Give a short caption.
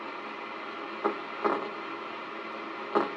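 Hiss and static from the speaker of a National NC-121 shortwave receiver tuned between stations.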